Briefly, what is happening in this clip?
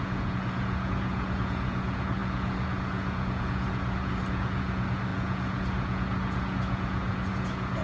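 Steady low machine hum with a constant drone, unchanging throughout.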